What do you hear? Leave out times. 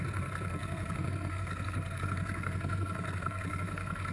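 ATV engine idling steadily, a constant low hum with a few steady higher tones.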